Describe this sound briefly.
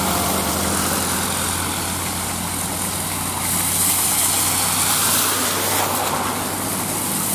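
Heavy container truck's diesel engine running steadily at low speed as it labours up a steep incline, with a steady low hum. Wet-road traffic hiss.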